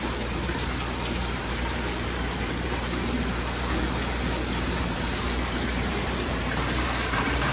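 Steady fish-room background of aquarium pumps and running water: an even hiss of moving water over a constant low hum.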